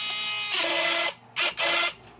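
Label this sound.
handheld blender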